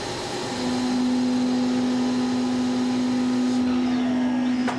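Lathe turning hardened M-2 high-speed steel with a carbide cutting tool under flood coolant. The spindle runs with a steady hum that steps up slightly in pitch about a second in, over a hiss of coolant and cutting. The upper part of the hiss drops away near the end.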